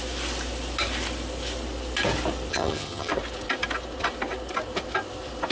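Chicken pieces sizzling gently in a nonstick pan while a spatula scrapes and taps through them, stirring and separating the pieces. The scraping clicks are few at first and come quickly, several a second, from about two seconds in.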